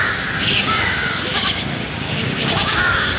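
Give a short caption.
Crows cawing.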